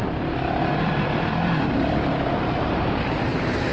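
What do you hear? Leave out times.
Single-cylinder four-stroke off-road engine riding a trail, its pitch rising and falling as the throttle is worked, with wind and rushing noise on the helmet-mounted microphone.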